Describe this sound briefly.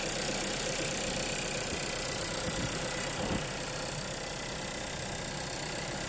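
Volkswagen Group CZCA 1.4 TSI turbocharged four-cylinder petrol engine idling steadily, heard up close under the open bonnet: a brand-new engine running as it should.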